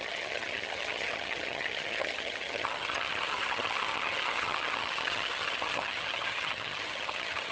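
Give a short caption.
Pieces of fish frying in hot oil in a wide pan.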